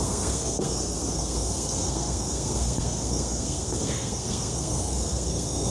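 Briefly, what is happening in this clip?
Steady, faint chorus of insects chirring, an even high hiss.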